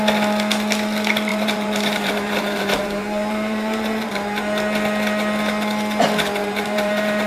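Electric juicer's motor running at speed while juicing orange segments: a steady hum with the noise of the fruit being ground through it.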